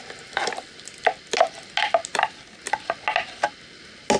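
Hot, thick apple purée being poured from a blender jug into a stainless steel pot and stirred with a wooden spoon: a faint string of short, irregular wet splats and light knocks, about a dozen in all.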